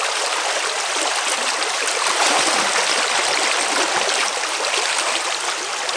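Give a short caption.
Steady rush of a small creek's flowing water, with faint gurgles.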